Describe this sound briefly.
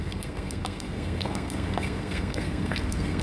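A stick stirring clay casting slip, freshly thinned with sodium silicate, in a plastic bucket: irregular soft wet clicks and taps as it works through the slip and knocks the bucket sides.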